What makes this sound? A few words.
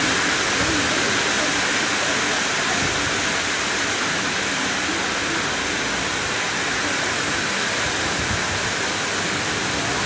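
rain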